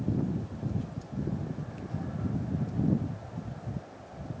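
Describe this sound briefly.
Wind buffeting the microphone in irregular gusts over the distant rumble of a four-engine turboprop aircraft landing.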